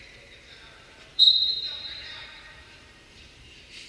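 A referee's whistle blown once, a shrill single tone coming in sharply about one and a half seconds in and trailing off over about a second in the hall. It is the signal to start wrestling from referee's position, over low arena background noise.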